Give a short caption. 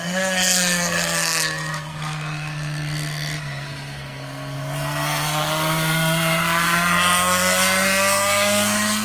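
Race car engine under hard acceleration on a hill climb course.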